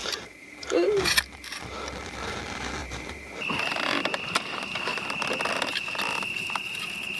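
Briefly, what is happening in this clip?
Steady high-pitched insect trill held without a break.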